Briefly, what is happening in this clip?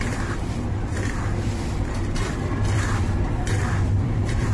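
Hands scooping and rubbing dry breadcrumbs in a steel plate, a soft rustling that comes in short repeated swells. A faint steady low hum sits underneath.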